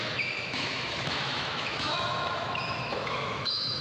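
Basketball being dribbled on a sports-hall floor, with sneakers squeaking in short high squeaks and players' voices echoing in the large hall.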